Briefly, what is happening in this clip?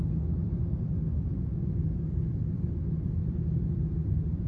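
Airliner cabin noise at cruise above the clouds: a steady low rumble of jet engines and airflow heard from a window seat, with a constant low hum running through it.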